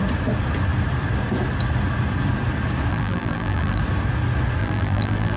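Steady, even roar of commercial ramen-kitchen equipment, with a low hum underneath and a few faint clicks of chopsticks against a ceramic bowl as mazesoba noodles are mixed.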